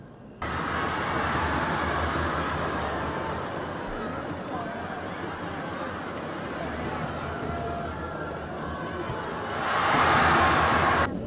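Football stadium crowd cheering, a dense mass of many voices that comes in suddenly about half a second in. It swells louder near the end, then cuts off abruptly.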